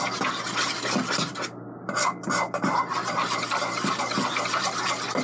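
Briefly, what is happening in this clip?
Spoon stirring and scraping through white glue in a stainless steel mixing bowl, with frequent clicks of the spoon against the metal and a few short pauses, as red gel food colouring is mixed in for slime.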